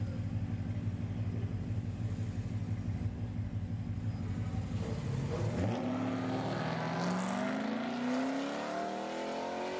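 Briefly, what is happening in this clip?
Ram 1500 pickup's engine rumbling steadily on a drag strip start line.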